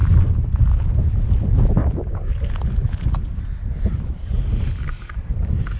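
Wind buffeting the camera's microphone: a low, uneven rumble.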